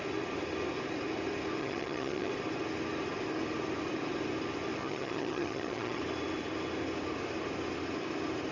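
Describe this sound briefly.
Small benchtop metal lathe running steadily while its tool faces and turns a hot-rolled 4140 steel bar, the motor and gearing making a steady machine whine.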